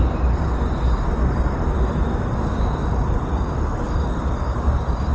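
Outdoor ambience: a steady low rumble with faint insects chirping.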